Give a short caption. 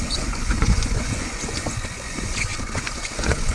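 Mountain bike rattling over a rocky trail, with tyres, chain and suspension knocking on the rocks.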